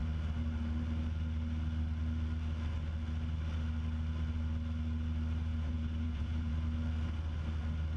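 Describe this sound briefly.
Piper Pacer's piston engine and propeller running steadily in cruise flight, a constant low drone with steady overtones, heard from outside the cabin at the wing strut.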